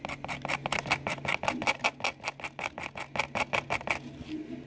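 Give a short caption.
Hand scuffing of a model glider's composite elevator, roughening the bonding surface for epoxy.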